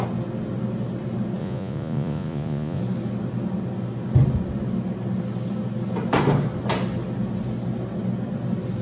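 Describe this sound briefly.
A steady low mechanical hum.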